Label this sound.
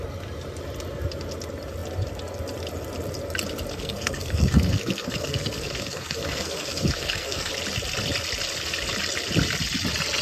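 deep frying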